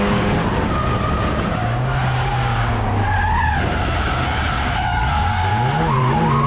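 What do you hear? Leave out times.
Drift car engine heard from inside the cabin, revving up and down hard through a drift run as the tyres skid and squeal.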